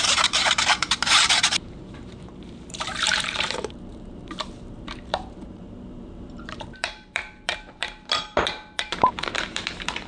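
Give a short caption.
Kitchen work: utensils clinking against dishes and bowls, a long run of fast, rhythmic stirring in a bowl, and short bursts of running water.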